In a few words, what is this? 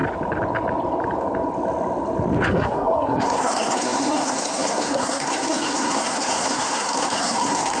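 aquarium water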